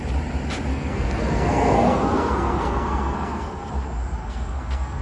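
A road vehicle passing by, its sound swelling and fading about two seconds in, over a steady low rumble.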